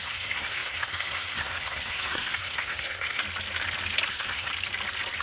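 Wood fire crackling: a steady hiss with many small pops and a few sharper cracks, over a low rumble.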